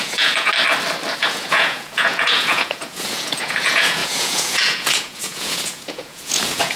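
Light metallic clinks, taps and scrapes at irregular intervals as a motorcycle handlebar clamp and its hex-head bolts are handled and set in place on the bar mount.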